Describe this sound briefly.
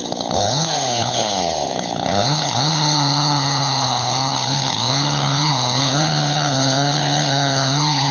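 Two-stroke chainsaw running, its engine note wavering up and down as it is revved.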